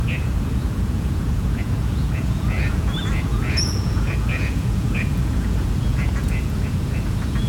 Autumn water birds, Lotosweg, Berlin, Germany - Autumn water birds just before rain
Most of the sound are by a family of Gadwall ducks, including the high squeak. It is a moorhen pattering across the lake surface and later splashes are a great crested grebe diving underwater. A heron looks on silently. The heavy bass in this recording comes from an industrial area some distance away.